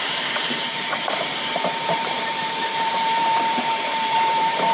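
Handheld electric heat gun running, a steady blowing hiss with a thin whine, with a few light clicks and knocks as the wooden strip is pressed against its jig blocks.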